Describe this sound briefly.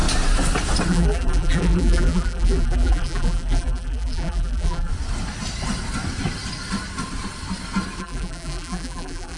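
Steam tank locomotive running past at low speed.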